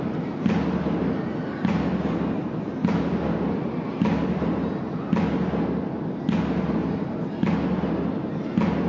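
A big drum beaten at a slow, steady marching pace, about one beat a second, each deep hit ringing on until the next. It keeps time for a procession marching in step.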